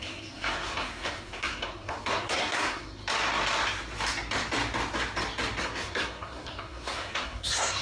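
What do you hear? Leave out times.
Paper bag of corn flour rustling and crinkling in irregular bursts as it is handled and shaken over a plastic bowl.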